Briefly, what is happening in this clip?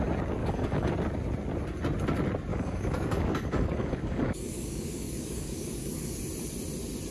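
Wind buffeting the microphone and the low rumble of a moving railway coach, heard from an open carriage window.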